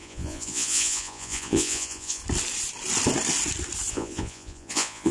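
A black plastic shipping bag crinkling and rustling as it is handled, with a few short knocks along the way.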